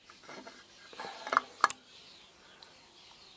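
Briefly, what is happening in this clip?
Metal compressor parts being handled.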